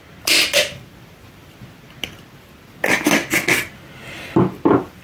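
Short rustles and taps from small paper spice packets being handled as the paprika is shaken out and the packets put aside, in three short clusters: one about half a second in, several around the middle, and two near the end.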